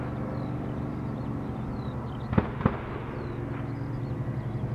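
Distant Spitfire T9's Rolls-Royce Merlin V12 engine running with a steady drone, getting a little louder near the end. Two sharp cracks about a quarter second apart come about two and a half seconds in.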